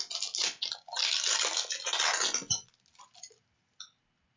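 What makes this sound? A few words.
card pack wrapper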